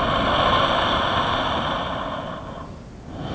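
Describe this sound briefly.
Slow, faint, audible breathing.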